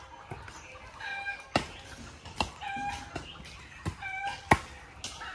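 A string of short animal calls, each held at one pitch, about one a second, with four sharp knocks among them, the loudest near the end.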